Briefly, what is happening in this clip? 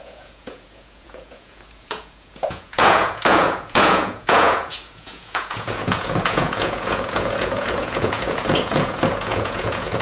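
Clusters of sharp knocks and taps as a plastic pouring jug of thick cold process soap batter is rapped against a wooden loaf mould to get the batter out; the batter is thickening too fast.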